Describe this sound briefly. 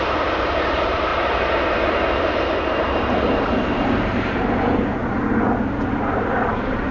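Jet airliner engines, on a WestJet Boeing 737-800 with its CFM56 turbofans, running loud.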